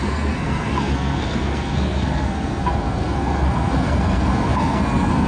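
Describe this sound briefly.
Busy road traffic: vehicle engines rumble steadily as cars and trucks pass.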